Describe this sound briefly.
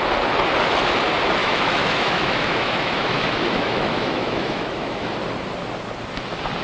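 Ocean surf.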